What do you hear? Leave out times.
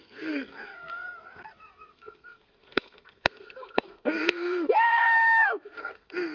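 Wordless yelling from a mountain biker after a crash.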